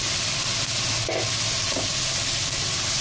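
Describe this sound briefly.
Rice vermicelli with egg and vegetables sizzling in a stone-coated frying pan while being stirred and tossed with a spatula.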